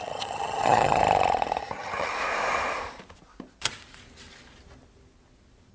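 A man's raspy, rattling breath lasting about three seconds, then a single short click, then near quiet.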